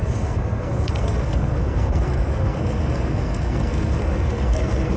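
A steady low rumble of outdoor background, with a few faint light clicks as a metal jig lure is handled and clipped onto the line.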